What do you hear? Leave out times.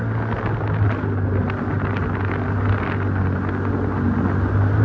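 Sea-Doo Spark personal watercraft engine running at a steady cruising speed, a constant drone over the hiss of water spray as the hull skims across the lake.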